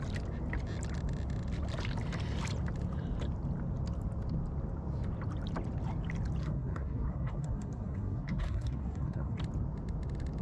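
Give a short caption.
Small boat under way across open water: a steady low motor hum, with water splashing and ticking against the hull.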